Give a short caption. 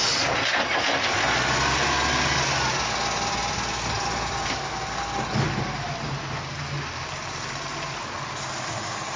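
Recycling garbage truck running with its diesel engine note.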